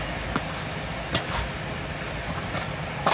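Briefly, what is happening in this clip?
Tennis rally on an indoor hard court: a series of sharp pops as the ball is struck by the rackets and bounces on the court.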